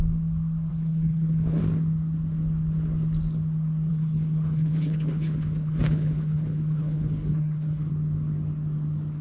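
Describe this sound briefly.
Hummingbirds chipping.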